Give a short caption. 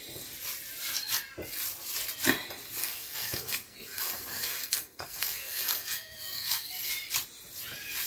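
Bare hands kneading and squeezing spiced minced meat in a glass bowl: faint, soft, irregular squishing, with a few light clicks.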